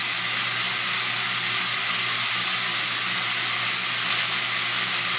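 A toy train's small electric motor running with a steady whirring hiss over a low hum.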